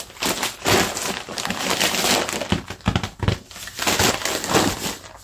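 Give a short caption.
Plastic poly mailer bag crinkling and rustling irregularly as it is picked up and handled.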